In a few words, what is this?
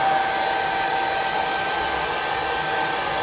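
hair dryer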